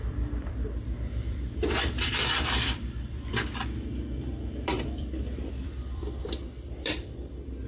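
Metal spoon handling in an aluminium steamer pot: a rasping scrape about one and a half seconds in, then a few sharp clinks, over a low steady hum.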